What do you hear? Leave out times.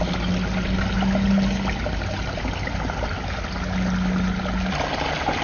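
Shallow creek water trickling over rocks, with the RC crawler's Hobbywing Fusion SE 1800kV brushless motor whining in a series of short, rising spurts as it is throttled through the water, along with scattered light clicks of tires on rock.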